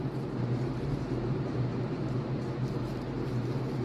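Steady low hum with an even hiss, and faint soft squishes from hands pressing and shaping a moist bread, potato and egg kabab mixture.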